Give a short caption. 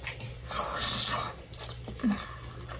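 Close-miked chewing and mouth sounds of someone eating soft food, with scattered sharp clicks of a metal spoon against a plate.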